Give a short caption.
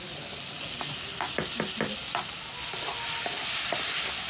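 Diced onion, garlic and tomato sizzling in butter in a frying pan while being stirred with a wooden spoon.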